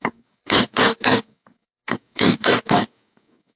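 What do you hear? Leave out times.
Wooden-handled wood chisel being struck to chop out a slot in an old, rough wooden bench top. Quick blows come in bursts of four to six, with a short pause between bursts, about a dozen bursts in all.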